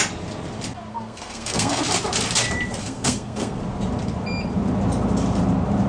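Inside a city route bus in slow traffic: the bus's diesel engine idles with a steady low hum, with a few sharp clicks and knocks and a couple of brief high beeps. The engine gets louder about halfway through as the bus creeps forward in the queue.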